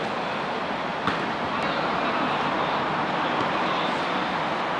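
Steady outdoor background noise, with a sharp knock at the start and a fainter one about a second later.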